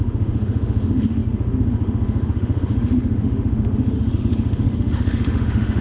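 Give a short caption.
Dirt bike engine running while riding over a gravel track.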